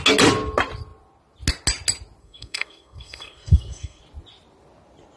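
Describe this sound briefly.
Small metal parts of a Paris Rhône starter solenoid clinking and clicking as they are handled and taken off by hand.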